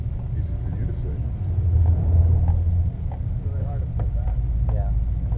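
A low engine rumble, like a motor vehicle running close by, that changes pitch partway through, with faint voices talking behind it.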